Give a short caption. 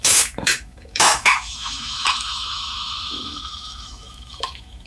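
Close-miked eating sounds.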